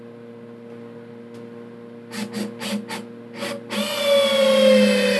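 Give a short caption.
Cordless drill-driver driving screws into plywood in about five short runs, its motor whine dropping in pitch as each screw bites and seats, with small clicks of handling between runs.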